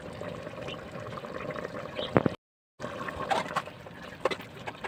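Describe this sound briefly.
A metal spoon stirring chicken pieces in a steel cooking pot: wet sloshing and squelching, with scattered sharp knocks of the spoon against the pot, over a steady faint hum.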